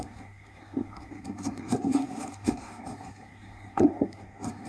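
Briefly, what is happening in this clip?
Budgie hen shifting and scratching in a wooden nest box over her eggs: scattered clicks and scrapes of claws and beak on the wood and shredded paper, coming in irregular bursts.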